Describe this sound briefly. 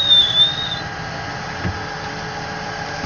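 Engine running steadily.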